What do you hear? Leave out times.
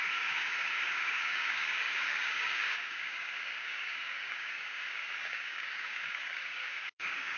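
Heavy monsoon rain falling steadily, a dense, even hiss.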